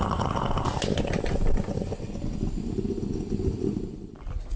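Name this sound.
moka pot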